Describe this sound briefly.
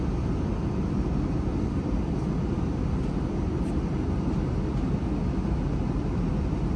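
Airbus A321 cabin noise in flight: a steady rush of airflow and jet-engine noise, deep and unchanging.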